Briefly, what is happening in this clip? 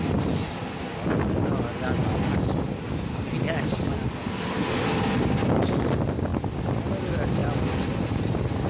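Train running on rails: a steady loud rumble and rattle of wheels on track, with high-pitched wheel squeal coming and going.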